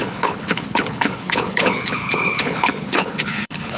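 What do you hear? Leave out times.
Wooden pestle knocking in a clay mortar while pounding green papaya salad.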